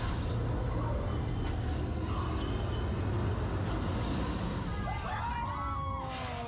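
Flight-simulator ride audio: a steady deep rumble under a wash of noise, with several overlapping calls gliding downward in pitch from about five seconds in.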